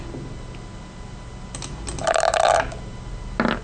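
A few computer clicks, then about two seconds in a short rattling clatter from a virtual tabletop's 3D dice rolling a d20.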